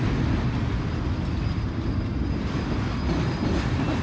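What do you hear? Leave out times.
Freight train of autorack cars rolling past, a steady low rumble of steel wheels on rail.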